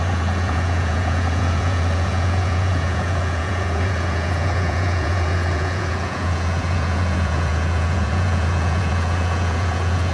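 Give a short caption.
Mitsubishi BD2F bulldozer's diesel engine running steadily with a low, even drone.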